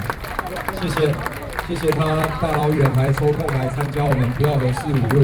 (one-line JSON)
{"title": "National Chiang Kai-shek Memorial Hall, Taipei - anti–nuclear power", "date": "2013-06-14 19:11:00", "description": "Japanese anti–nuclear power activists, 菊地洋一（きくち よういち), Sony PCM D50 + Soundman OKM II", "latitude": "25.04", "longitude": "121.52", "altitude": "8", "timezone": "Asia/Taipei"}